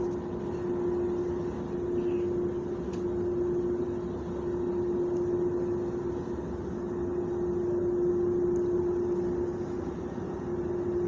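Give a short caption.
Steady mechanical hum: one constant droning tone over a low rumble.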